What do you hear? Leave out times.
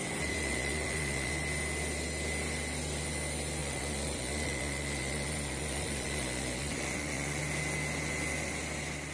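Truck-mounted borewell drilling rig and its air compressor running steadily.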